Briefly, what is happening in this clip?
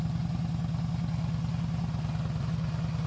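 2007 Harley-Davidson Electra Glide Classic's Twin Cam 96 V-twin idling steadily through Vance & Hines mufflers, with Stage 1 fuel mapping.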